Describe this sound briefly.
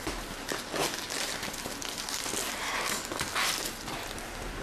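Trading cards and foil pack wrappers being handled on a table.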